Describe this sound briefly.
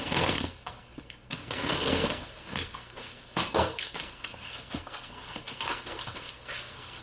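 A cardboard shipping case being opened by hand: the packing tape along the top is cut and the flaps are pulled back.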